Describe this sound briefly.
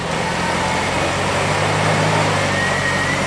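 Isuzu D-Max 4WD engine running under load as the bogged ute tries to drive forwards with its diff wedged.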